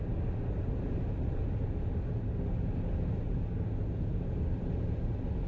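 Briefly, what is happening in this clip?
Steady road and engine noise of a car cruising at highway speed, heard from inside the cabin: a low, even rumble with a faint hum.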